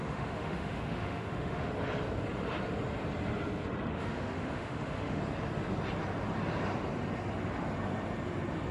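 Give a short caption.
A Bombardier CRJ1000 regional jet's engines running as it comes in to land.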